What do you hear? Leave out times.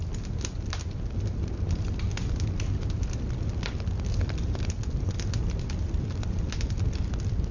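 Wood fire burning, crackling with frequent sharp pops over a steady low rush of flames.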